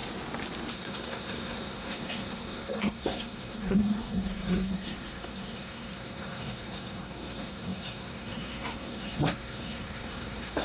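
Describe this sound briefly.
Steady high chirring of an insect chorus. Over it come scattered small clicks and taps from eating rice by hand off a plate.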